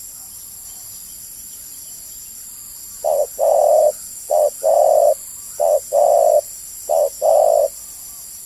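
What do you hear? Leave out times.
Spotted doves cooing: a run of short, low, repeated coos in small groups.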